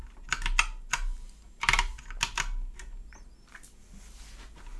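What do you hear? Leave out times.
Typing on a computer keyboard: irregular clusters of keystrokes with short pauses between them.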